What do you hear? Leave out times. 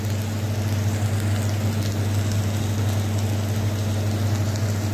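Ground onion and green chilli paste sizzling steadily in mustard oil in an iron kadhai, over a steady low hum.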